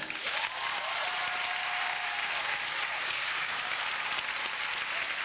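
Large theatre audience applauding, with a few cheering voices, as soon as a sung number ends.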